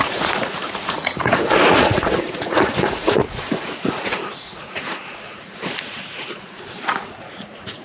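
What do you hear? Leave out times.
Footsteps coming down the wooden treads of a steel lookout tower's staircase.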